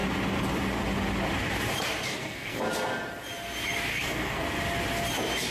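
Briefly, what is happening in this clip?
Cursal TRV 2000 roller-feed optimizing cross-cut saw running, its feed rollers driving boards through the machine, with dense mechanical rattle.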